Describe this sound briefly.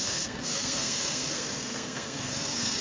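Steady hissing noise, brightest in the highs.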